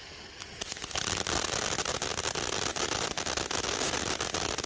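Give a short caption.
Phantom Fireworks Iron Eagle fountain burning.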